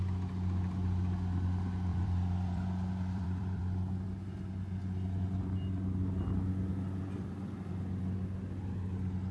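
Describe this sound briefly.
A small engine running steadily at a constant speed, a loud, even hum that holds without revving.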